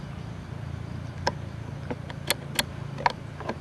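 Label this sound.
clicks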